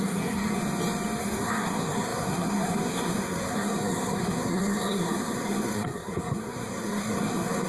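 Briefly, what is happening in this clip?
Steady electrical mains hum made of several fixed tones.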